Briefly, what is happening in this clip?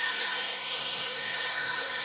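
Bosch 1 HP trim router, used as a CNC spindle, running steadily at high speed with an even high-pitched whine.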